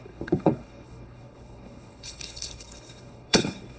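Handling of a plastic-wrapped pickle and the items on a plate: a soft crinkle of plastic a little past halfway, then one sharp clink against the plate near the end.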